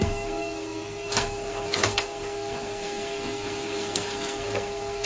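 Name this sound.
motor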